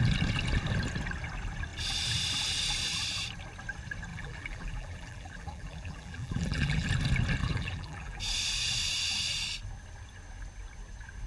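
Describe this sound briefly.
Scuba diver breathing underwater through a regulator.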